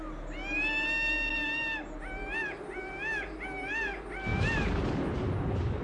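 Crow cawing: one long caw, then four short, arching caws. About four and a half seconds in, a rumbling whoosh comes in under the last caw.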